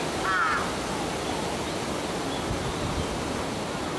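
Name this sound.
animal call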